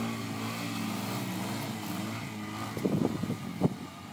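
ATV engine revving under load as the quad drives up out of deep mud, its pitch rising and falling. A few sharp knocks come about three seconds in.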